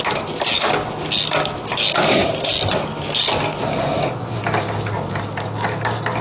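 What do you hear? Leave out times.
Hand ratchet on an extension and magnetic spark plug socket clicking in irregular runs as it backs an old spark plug out of the engine.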